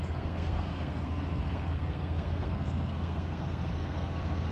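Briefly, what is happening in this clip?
Boat engine running steadily with a low, even hum, with a few faint high chirps over it.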